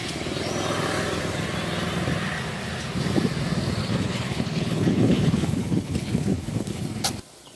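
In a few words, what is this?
motorbike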